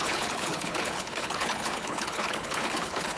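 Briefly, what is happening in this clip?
Car running over a rough, rocky dirt road, heard from inside the cabin: engine noise mixed with constant rattling and knocks as the body and suspension jolt over the ruts.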